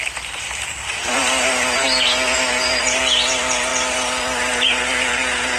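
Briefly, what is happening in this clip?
Bumblebee buzzing in flight.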